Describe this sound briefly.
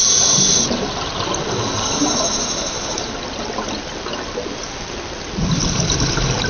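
Scuba diver's regulator breathing underwater.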